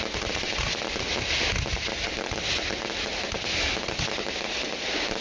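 Fireworks display: many shells bursting close overhead, a dense run of rapid crackling pops and bangs with no gaps, the heaviest bangs about one and a half seconds in.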